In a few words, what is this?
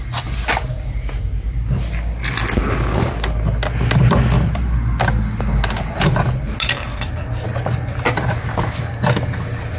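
packaging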